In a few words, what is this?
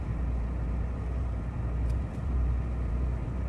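ship engine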